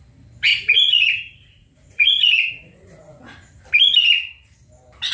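Sooty-headed bulbul (kutilang) singing three short phrases, each a quick run of falling whistled notes, about a second and a half apart, followed by a short harsher call near the end.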